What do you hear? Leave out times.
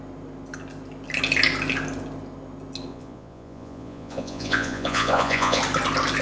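Silicone whisk beating eggs and sugar in a glass bowl.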